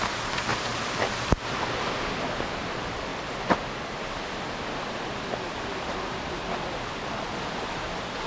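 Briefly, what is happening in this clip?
Steady rush of Lower Latourell Falls, water plunging straight down from an overhanging basalt cliff, heard as an even roar.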